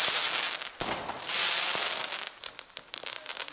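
A firework bursting: hissing, a sharp bang about a second in, then a dense run of crackles that thins out and fades near the end.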